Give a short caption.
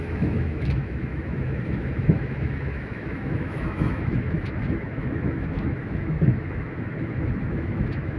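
Car driving, heard from inside the cabin: a steady engine hum and road rumble, with a few short knocks.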